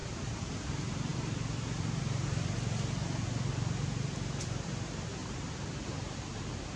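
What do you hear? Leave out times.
Steady, even hiss of background noise with no clear rhythm or pitch.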